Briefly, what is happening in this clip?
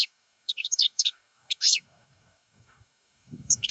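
European goldfinch singing in short phrases of rapid, sharp, high twittering notes.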